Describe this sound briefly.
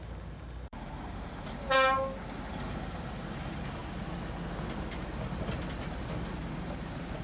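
Heavy diesel truck engine running as the MAN tractor unit hauls the loaded lowboy trailer.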